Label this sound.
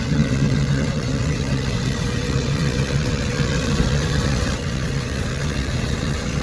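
SUV engine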